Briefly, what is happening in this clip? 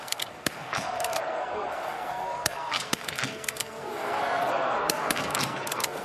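Biathlon .22 small-bore rifles firing in the standing position: two athletes side by side loose many sharp cracks at irregular intervals.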